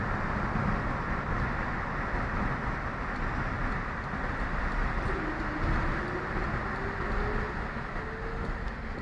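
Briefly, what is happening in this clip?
Steady road and engine noise of a car driving on a motorway, heard from inside the cabin.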